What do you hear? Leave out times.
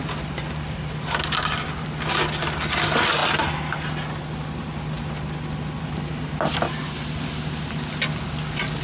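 Scattered soft clicks and rustles of hands working gear at a smoker, over a steady low hum.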